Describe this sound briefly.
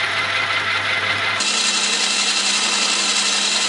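Bench milling machine running steadily while a spiral end mill cuts a slot into a rusty steel wrench part.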